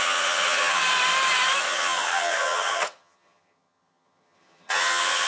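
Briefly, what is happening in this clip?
Cordless electric chainsaws cutting through softwood pine blocks one after another, in four separate cuts with brief silences between them. Each is a high motor-and-chain whine that revs up, drops in pitch as the chain bogs into the wood, and rises again as it cuts free.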